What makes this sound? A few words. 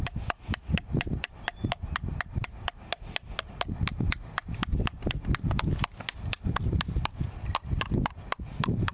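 wrench tapping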